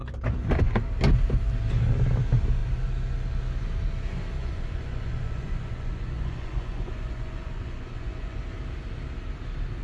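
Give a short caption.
Jeep Wrangler Sky One-Touch power top opening.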